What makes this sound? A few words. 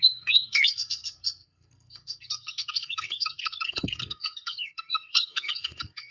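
songbird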